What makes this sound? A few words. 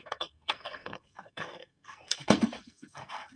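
pasta machine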